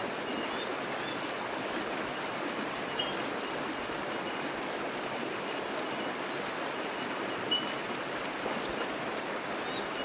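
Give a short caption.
Fast-flowing creek running over rocks as a steady rush of water, with bell miners (bellbirds) giving short, high pinging calls scattered through it.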